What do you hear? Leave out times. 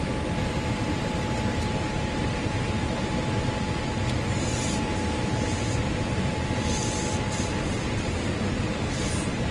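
Steady in-flight cabin noise of a Boeing 787 airliner: jet engines and airflow heard from a window seat over the wing, with a steady high hum running through it.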